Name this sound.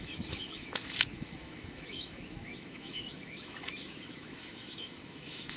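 outdoor ambience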